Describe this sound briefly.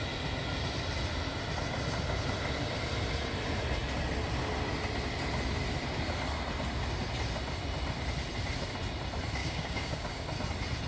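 Container freight train passing, hauled by a JR Kyushu EF81 electric locomotive: a steady rumble of wagon wheels on the rails as the long train of container wagons goes by.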